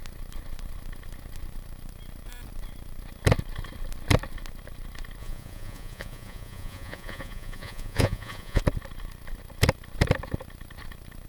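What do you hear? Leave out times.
Bicycle rolling over a rough gravel track.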